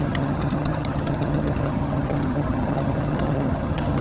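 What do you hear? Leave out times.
Typing on a computer keyboard: a quick, irregular run of key clicks.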